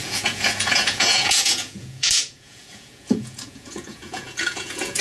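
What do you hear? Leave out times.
Metal clinking and scraping as the top cover of a Colchester lathe headstock is unscrewed and worked loose by hand. A few light clicks.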